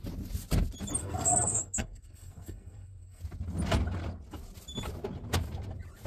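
Elevator car travelling between floors, with a steady low motor hum. Several sharp, loud knocks and clunks come at intervals over it.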